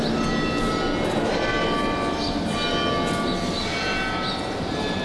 ambiance pendant le tournage de pigalle la nuit
Paris, France